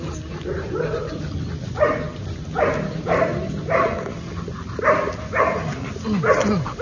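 Doberman in a mating tie making a run of short, breathy whimpering huffs, about eight of them in irregular succession from about one and a half seconds in.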